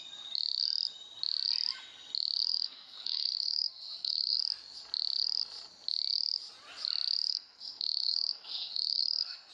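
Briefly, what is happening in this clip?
Pseudopaludicola javae, a tiny leptodactylid frog, giving its advertisement call.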